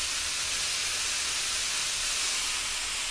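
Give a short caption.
Angle grinder with a sanding disc running and lightly sanding the hardened spring steel latch, a steady hiss, taking off the scale left by the oil quench so the tempering colours will show.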